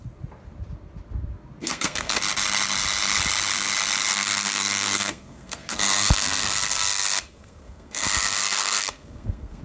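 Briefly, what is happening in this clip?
MIG welder stitch-welding a new steel repair panel onto a steel chassis rail.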